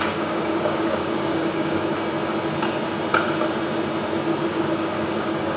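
Steady fan hum with a constant low drone, and a few faint clicks of chopsticks against a ceramic bowl.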